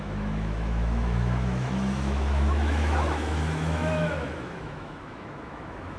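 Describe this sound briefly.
A motor vehicle passing close by in street traffic.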